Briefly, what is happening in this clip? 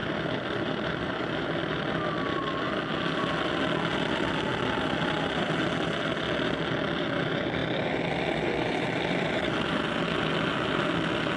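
Gas blowtorch with a brass burner nozzle running steadily, a loud even rushing roar of the flame, as it is played on a burning plastic toy soldier.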